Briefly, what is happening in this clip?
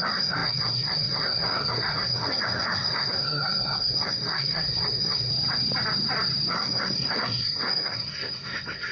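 Domestic ducks calling in their pen, with a steady high-pitched insect drone underneath.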